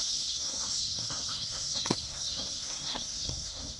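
Backyard chickens clucking faintly over a steady high-pitched hiss, with one sharp click about two seconds in.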